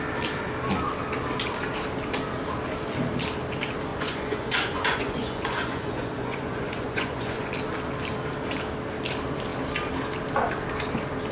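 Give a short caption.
Two people eating misal pav with their hands: chewing, soft bread rolls torn apart, and scattered short clicks and clinks against steel plates.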